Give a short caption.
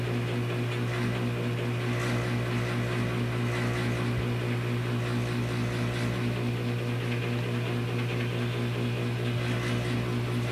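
A steady low electrical or mechanical hum with faint even overtones.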